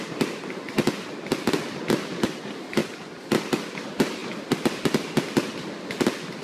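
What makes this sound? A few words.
fireworks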